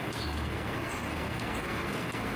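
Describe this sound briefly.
Class 142 Pacer diesel multiple unit approaching, a low rumbling drone that grows slowly louder as it nears.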